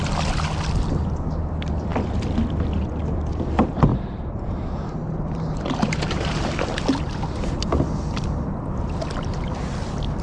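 Hooked bass thrashing and splashing at the surface right beside a kayak as it is played in, with scattered sharp splashes and knocks over a steady low hum.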